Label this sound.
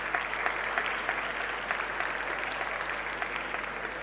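applause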